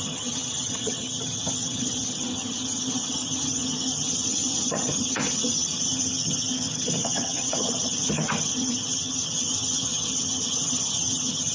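Wooden pieces knocking and clicking against a chair frame as they are fitted by hand: a handful of sharp knocks in the middle, the loudest about five and a half seconds in. Under them runs a steady hiss and low hum.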